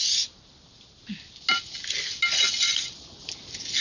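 Spatula working in a metal pan of fried chicken: a short scraping hiss right at the start, then a run of ringing metal clinks against the pan and plate from under two seconds in.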